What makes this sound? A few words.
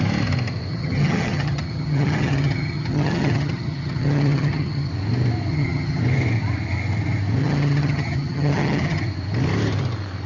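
UTV engine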